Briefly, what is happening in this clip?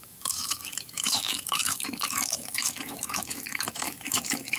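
Close-miked wet chewing of soft rice cakes and sausage in a sticky spicy sauce.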